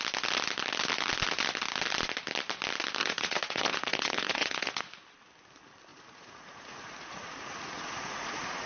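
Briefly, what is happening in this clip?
Two Jorge Margarita ground fountains spraying sparks: a steady hiss.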